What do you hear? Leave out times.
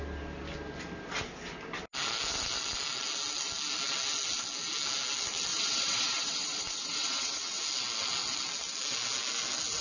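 MIG welding arc from a RETOP MIG 200 dual-pulse welder, hissing steadily as the bead is laid.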